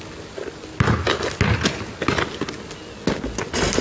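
A basketball bouncing on asphalt: a series of hard, irregularly spaced thuds, the loudest about a second in.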